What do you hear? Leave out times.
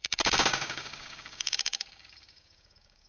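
Four gunshots fired at birds in flight.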